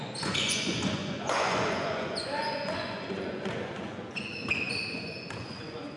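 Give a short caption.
Live basketball play in a large gym: a basketball bouncing on the hardwood floor, sneakers squeaking and players calling out, all echoing in the hall.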